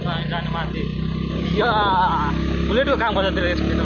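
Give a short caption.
A motorcycle engine running steadily on the move, with people's voices talking over it in bursts.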